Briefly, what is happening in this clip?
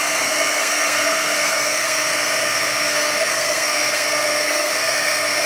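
CNC router spindle running at high speed with a steady whine while its small bit carves a 3D relief pattern into a wood panel.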